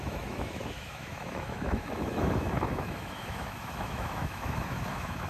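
A vehicle driving along, with the engine and road noise of the ride heard from on board.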